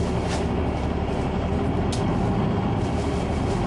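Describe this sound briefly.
Caterpillar C9 ACERT diesel engine of an articulated Neoplan AN459 transit bus, heard from on board as a steady hum while the bus drives.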